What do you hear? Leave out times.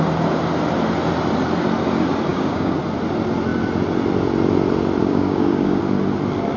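Road traffic at a busy junction: tour buses and motorcycles passing.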